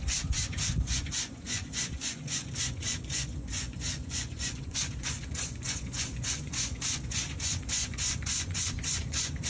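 Rotating racks of a rotisserie smoker turning, giving a regular squeaking, rasping scrape about three or four times a second over a low steady hum.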